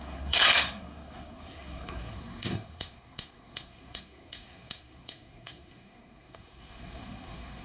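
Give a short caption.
A short kitchen clatter.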